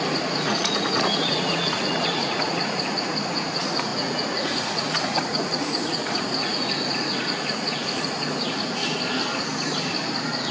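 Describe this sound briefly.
Forest ambience: a steady, high-pitched insect drone over an even background hiss, with a few faint clicks and short bird chirps here and there.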